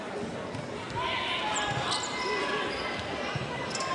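Indoor volleyball arena: a steady crowd din with shouts, and the sharp slaps of a volleyball being served and played as a rally starts on set point.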